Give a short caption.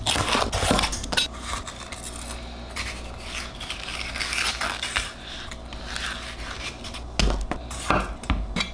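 Damascus-pattern chef's knife cutting a red bell pepper on a wooden cutting board.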